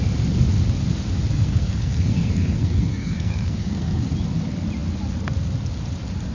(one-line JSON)
{"title": "Park Sanssouci, Potsdam - fence with plastic flaps", "date": "2014-06-01 17:58:00", "description": "A fence with hundreds of plastic scraps attached to it. the flaps making a gentle crunching, sizzling sound in the wind.", "latitude": "52.40", "longitude": "13.03", "altitude": "31", "timezone": "Europe/Berlin"}